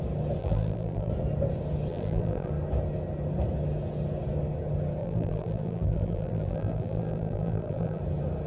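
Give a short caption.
Electric train running along the track, heard from inside the driver's cab: a steady low rumble and hum, with a few knocks from the wheels.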